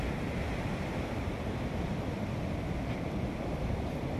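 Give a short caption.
Sea surf washing onto a sandy beach, a steady rushing hiss, with wind buffeting the microphone.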